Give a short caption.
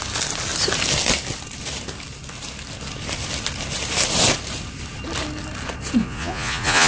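Packaging being opened by hand: wrapping crinkling and tearing, with a scatter of sharp clicks, a few of them louder.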